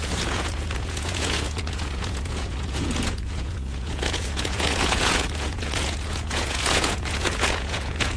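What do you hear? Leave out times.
Crinkling and rustling of a silver plastic package as it is handled and pulled open, in many small irregular crackles. A steady low hum runs underneath.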